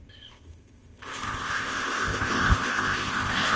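A 2000 W brushless DC motor on a reel mower starts up about a second in and runs with a steady whir. It is running unloaded, drawing a little over an amp.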